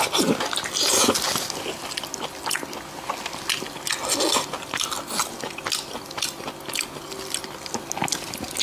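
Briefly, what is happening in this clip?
Close-up eating sounds: a person biting into and chewing a large, sauce-glazed chunk of braised meat, with many sharp clicks and smacks and a few louder, wetter bites along the way.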